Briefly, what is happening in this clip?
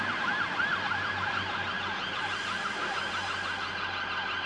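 Class 142 Pacer diesel railbus running at the platform with a steady low drone.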